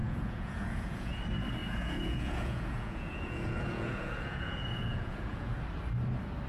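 City street ambience: road traffic passing with a steady rumble, and a high, steady tone that sounds on and off for a second or two at a time.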